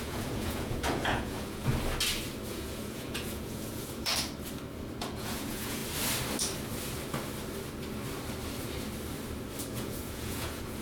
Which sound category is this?
Sound effects > Human sounds and actions